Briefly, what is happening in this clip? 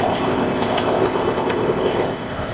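Electric tram running past close by on street track.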